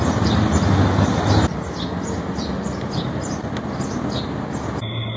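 Steady rushing background noise with small birds chirping about twice a second. Near the end the chirps stop and a steady humming drone of held tones takes over.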